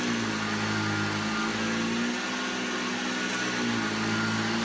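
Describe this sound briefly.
Upright vacuum cleaner running on carpet.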